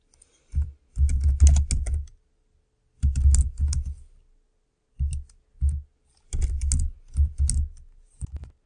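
Typing on a computer keyboard in about seven quick bursts of keystrokes with short pauses between them.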